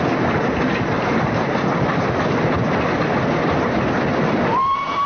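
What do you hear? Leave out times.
LNER A3 Pacific 60103 Flying Scotsman running at speed, heard from its footplate as a steady rush of running noise.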